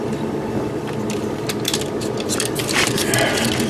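Light clicks and rattles of hard plastic model-kit parts being handled and pressed into place on a painted Zaku II model, the clicks coming more often in the second half.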